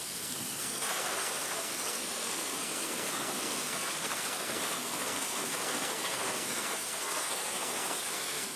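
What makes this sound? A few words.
pressure washer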